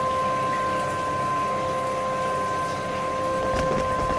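Shower running, a steady hiss of water spray with a steady hum under it. A few knocks come about four seconds in.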